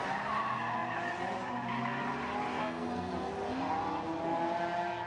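Toyota MR2 (SW20) driven hard through a gymkhana course. The engine note rises and falls as it is revved and lifted off between corners, over a hiss of tyre noise with some squeal.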